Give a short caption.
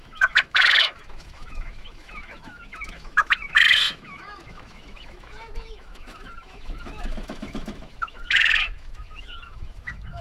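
Penned coturnix quail calling.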